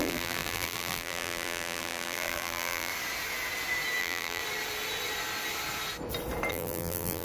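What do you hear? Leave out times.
Metal lathe running with a steady whine.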